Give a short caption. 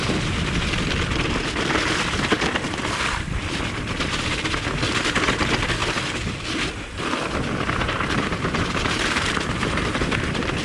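Wind buffeting the microphone over the constant rumble and rattle of an electric mountain bike riding a rough trail, with frequent knocks from the bumps.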